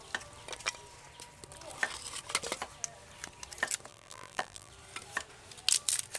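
Thin sticks of split firewood being laid into a clay charcoal stove: irregular light knocks and clatters of wood on wood and clay, with a quick cluster of sharper clicks near the end.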